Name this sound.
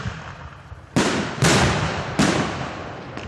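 fireworks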